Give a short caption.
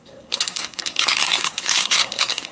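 Foil instant-noodle seasoning sachet crinkling as it is squeezed and shaken empty over a bowl.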